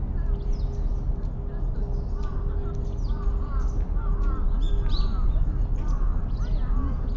hama-rikyu gardens, tokyo - gardens sonority
Tokyo, Japan, 14 November 2013, ~14:00